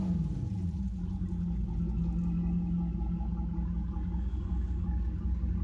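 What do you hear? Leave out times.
PCM ZR450 V8 inboard engine of a wake boat running on a flush hose, water pouring from its exhaust. It idles steadily.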